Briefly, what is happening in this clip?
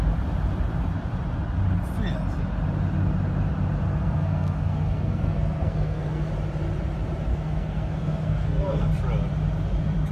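Ford F-350 Super Duty's 6.8-litre Triton V10 engine pulling the truck up to highway speed, heard from inside the cab as a steady low drone with road noise.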